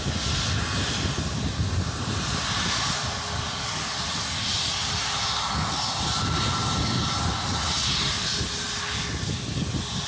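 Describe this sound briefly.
Boeing 737 MAX 8 jet engines (CFM LEAP-1B) running at low thrust as the airliner moves along the runway.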